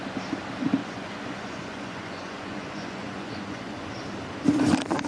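Steady rush of wind and water with a faint low hum under it. Near the end it turns louder and choppy, like wind buffeting the microphone.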